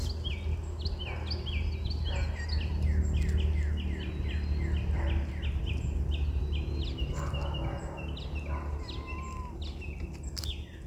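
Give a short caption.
Small birds chirping.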